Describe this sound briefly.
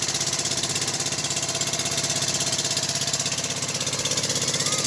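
Inboard engine of a motorised outrigger boat (bangka) running steadily under way, a loud, fast, even beat with no change in speed.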